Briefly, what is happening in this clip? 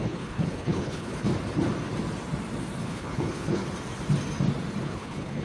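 Electric commuter train rolling slowly along the track: a low rumble with irregular dull thumps as its wheels pass over the rail joints.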